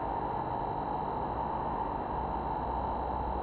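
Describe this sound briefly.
Steady hiss with several faint, constant high-pitched whines running under it; no distinct rustles or animal calls stand out.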